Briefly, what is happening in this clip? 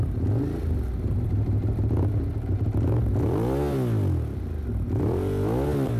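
Ducati Monster's L-twin engine running through its stock twin-outlet exhaust, idling with the throttle blipped over and over.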